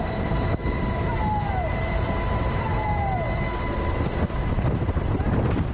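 UH-60 Black Hawk helicopter's steady turbine whine and rotor noise in the open cabin door. About four and a half seconds in, the whine falls away as the paratrooper leaves the aircraft, and gusty wind rushes over the microphone.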